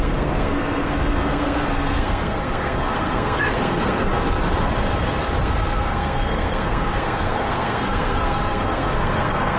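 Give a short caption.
Jet airliner engines running on the runway: a steady roar with steady engine whine tones.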